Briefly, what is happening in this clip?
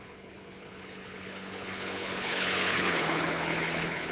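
2020 Vespa GTS 300 HPE scooter's single-cylinder four-stroke engine and tyres passing by at steady speed.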